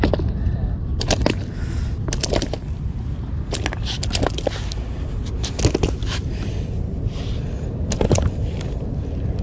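Low steady rumble with irregular sharp taps and clicks of a freshly caught milkfish being handled on wet stone paving, loudest about five and a half and seven and a half seconds in.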